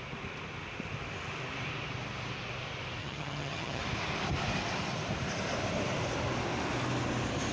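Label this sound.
jet airliner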